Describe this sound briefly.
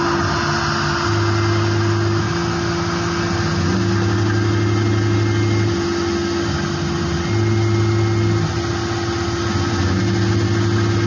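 CNC milling machine contouring an aluminum knife-blade blank with a small end mill: a steady spindle whine over the hiss of the air-mist coolant.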